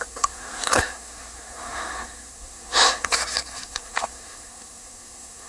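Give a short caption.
Footsteps and rustling through dry grass and brush, an irregular run of crunches and snaps.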